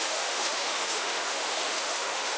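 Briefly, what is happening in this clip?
Rain falling steadily: an even, unbroken hiss of many drops, mostly high and with little low rumble.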